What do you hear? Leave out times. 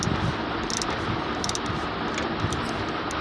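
Scattered, irregular light metal clicks and rattles of hand tools working on a steering column bolt, over a steady low hiss.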